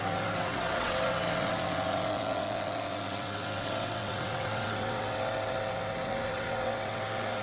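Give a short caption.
An Exmark stand-on mower's engine runs steadily and deeply.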